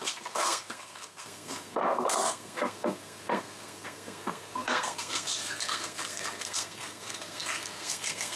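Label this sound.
dish greasing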